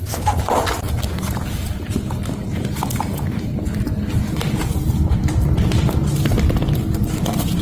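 Dachshund puppies: a short high squeak about half a second in, then scattered light clicks and taps of small paws and claws on a wooden floor.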